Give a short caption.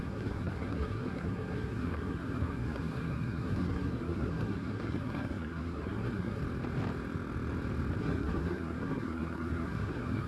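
Single-cylinder Bajaj Pulsar NS200 motorcycle engine running at a steady pace while riding, at an even level with no revving.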